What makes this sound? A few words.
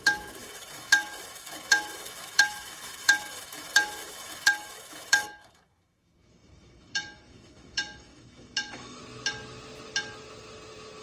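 clock chime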